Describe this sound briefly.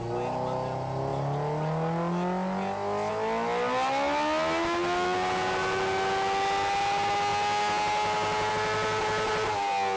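Honda CB650R's inline-four engine on a chassis dyno, in two full-throttle pulls.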